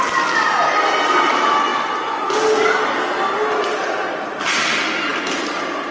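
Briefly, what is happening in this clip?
Live rink sound of an inline roller hockey game in a reverberant hall.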